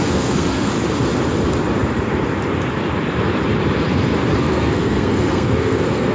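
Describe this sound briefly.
Steady rushing noise of ocean surf and wind on the microphone.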